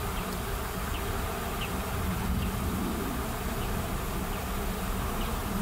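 A buzzing insect, its hum swelling and fading, over a steady outdoor hiss, with faint short high chirps about once a second.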